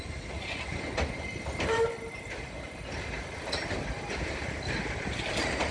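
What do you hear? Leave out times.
NYC R68 subway train pulling out and running past close by, with a steady wheel-and-motor rumble that grows louder.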